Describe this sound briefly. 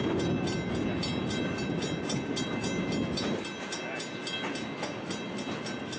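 A long freight train's cars (boxcars, hoppers and gondolas) rolling past at steady speed: a continuous rumble with wheel clatter on the rail, and high thin tones that come and go.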